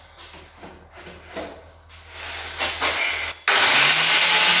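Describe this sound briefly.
Light handling clicks.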